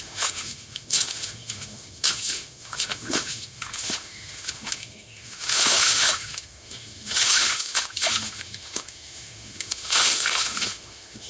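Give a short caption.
Irregular splashing and sloshing of shallow muddy water as bare hands grab at catfish thrashing in it.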